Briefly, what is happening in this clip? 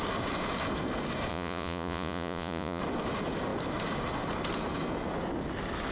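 Steady wind rush and tyre noise from a Talaria Sting electric dirt bike being ridden, with a faint steady motor whine.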